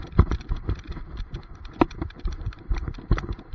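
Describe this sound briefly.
Rapid, irregular thumps and knocks from a camera strapped to a running dog: its paws striking the lawn and the camera mount jostling, with a few louder knocks.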